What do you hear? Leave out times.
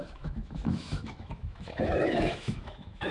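A Cane Corso and a puppy play-fighting: bursts of growling and snarling mixed with knocks of bodies and paws on a hardwood floor.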